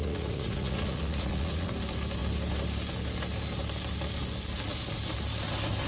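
Ribeye steaks searing on a very hot charcoal grill, sizzling and crackling as fat drips onto the coals and flares up, with a few sharp ticks along the way.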